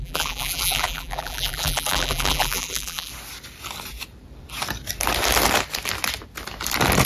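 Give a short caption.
Plastic wrapping and packaging crinkling and rustling as shop-bought Christmas decorations are handled and unwrapped, in several separate stretches with short gaps.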